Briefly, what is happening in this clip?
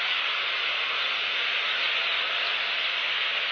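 Steady rain falling on a bald eagle nest and the nest camera's microphone, a constant even hiss.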